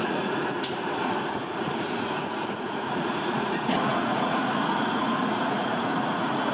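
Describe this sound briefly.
Steady rushing noise of a street-food stall's kitchen.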